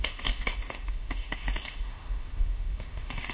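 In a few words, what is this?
paintball marker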